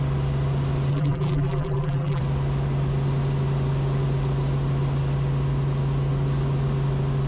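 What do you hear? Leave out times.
Robinson R44 helicopter heard from inside the cabin in flight: the six-cylinder piston engine and rotors make a loud, steady drone with a strong low hum.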